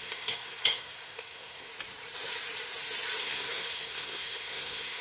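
Chopped onions and tomatoes sizzling as they fry in a pot, with a couple of light knocks in the first second. The sizzle grows louder about two seconds in.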